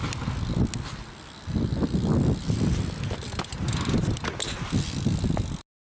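BMX bike tyres rolling on skatepark concrete: an uneven low rumble with scattered clicks and knocks from the bike. It eases off briefly about a second in, swells again, and cuts off suddenly near the end.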